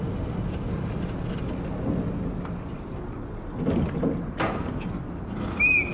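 Historic electric tram rolling slowly past with a steady low rumble. A single sharp clack comes about four and a half seconds in, then a short, high whistle-like tone near the end.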